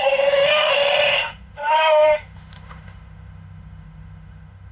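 A Chewbacca sound-chip greeting card playing its recorded Chewbacca roar when opened: a long wavering howl that stops about one and a half seconds in, then one short call about two seconds in.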